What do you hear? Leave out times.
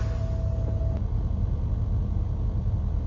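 Semi truck's diesel engine running steadily at idle, heard from inside the cab.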